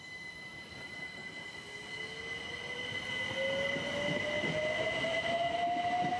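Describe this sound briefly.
Two coupled Bombardier Class 378 Electrostar electric multiple units passing on the rails. The sound builds up, holds and fades away.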